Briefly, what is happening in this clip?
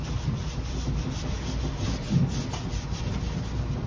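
Wax brush scrubbing beeswax onto a chalk-painted wooden dresser drawer in quick back-and-forth strokes, the bristles rubbing softly on the wood.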